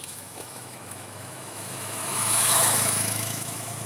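A motorcycle passing close by on the road. Its engine and tyre noise grow louder to a peak a little under three seconds in, then fade as it moves away.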